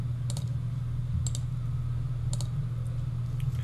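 Three sharp computer-mouse clicks about a second apart while zooming out of a map, over a steady low hum.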